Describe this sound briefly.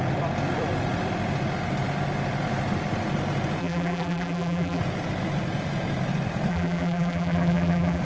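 A diesel engine idling with a steady, even hum throughout.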